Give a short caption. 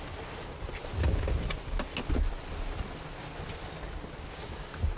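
Steady hiss of rain on a car's body and windows, heard from inside the cabin.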